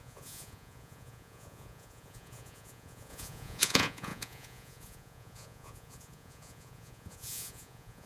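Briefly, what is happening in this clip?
Felt-tip pens scratching faintly on paper in short strokes while a diagram is drawn.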